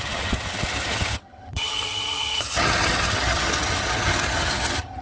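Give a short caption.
MIG welding arc on thin steel plate: two runs of steady crackling.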